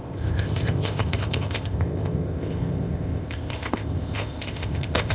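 Computer keyboard typing: an irregular run of quiet key clicks over a steady low electrical hum.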